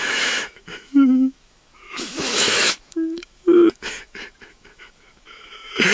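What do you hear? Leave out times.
Wordless voice sounds: three long breathy gasps or sighs, with short hummed or grunted tones between them.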